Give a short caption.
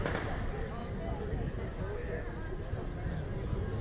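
A street crowd talking and calling out indistinctly, many voices overlapping, over a steady low rumble.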